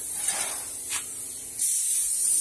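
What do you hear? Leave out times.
Compressed-air paint spray gun hissing steadily as it sprays paint.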